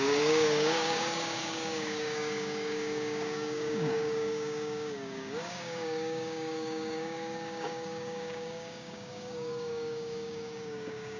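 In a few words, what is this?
RC airplane motor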